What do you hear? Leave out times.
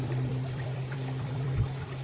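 Stream water trickling among boulders, under a steady low hum.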